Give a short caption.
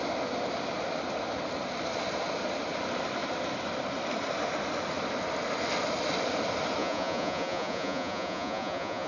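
Steady rush of surf and churning water, with a continuous engine-like drone mixed in.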